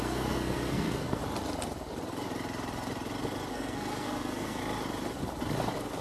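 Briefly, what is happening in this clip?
Hero Xpulse 200 single-cylinder motorcycle engine running under way on rough off-road ground. The engine note holds steady for stretches and breaks up and shifts between them. Frequent knocks and clatter come from the rocky track.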